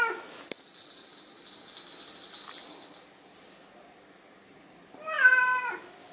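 Long-haired domestic cat meowing twice at a saucer of food held out to it, each meow a short call that falls in pitch: one at the start and one about five seconds in. Between the meows there is a sharp click, then a high steady tone lasting about two and a half seconds.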